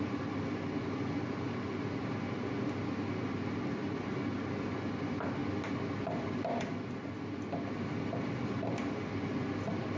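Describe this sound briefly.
Hands kneading raw ground meat in a bowl: scattered soft squelches and knocks.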